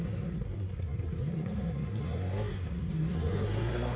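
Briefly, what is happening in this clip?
Side-by-side UTV engine working at low speed as it crawls over rocks.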